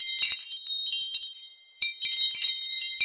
After 12 years it was time to contribute to this wonderful website. Some recordings of my mother's wind chimes.
They are wooden, metal, or plastic and i recorded them with a sm7b, focusrite preamp. unedited and unprocessed, though trimmed.
I'll try to record them all.
knock, metal, metallic, percussive, unprocessed, wind-chime, windchime